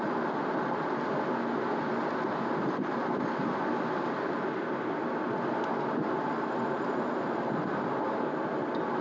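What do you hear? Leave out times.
Steady road and tyre noise of a car cruising at about 30 mph, heard from inside the cabin, with a few faint ticks.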